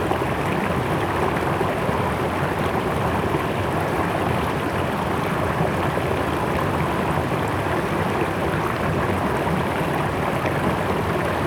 茅埔坑溪, 茅埔坑溼地公園 Puli Township - Stream sound
Stream sound
Zoom H2n MS+XY